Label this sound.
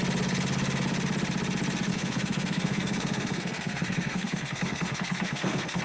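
small engine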